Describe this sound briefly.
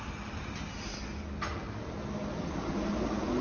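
New York City subway train of R68-family cars approaching the station, its rumble growing steadily louder.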